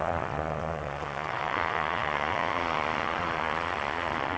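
Business jet turbofan engines, a steady jet roar that eases slightly about a second in and then holds even.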